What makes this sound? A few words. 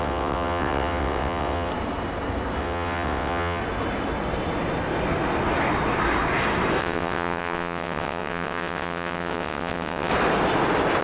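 jet airliner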